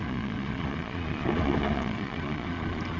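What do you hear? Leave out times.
Ford Ranger PX ute's engine running steadily at low revs as the ute crawls down a rocky off-camber slope.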